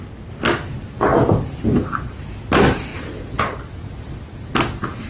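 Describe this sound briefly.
Plastic ice-pop molds and their clear lids being handled on a table mat: a string of light plastic clicks and knocks as a lid is pressed on and the molds are moved together.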